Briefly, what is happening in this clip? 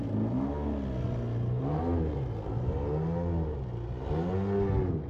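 Freshly rebuilt Desert Aircraft DA-120 twin-cylinder two-stroke gas engine with canister exhaust, driving a Falcon propeller on a large aerobatic model plane.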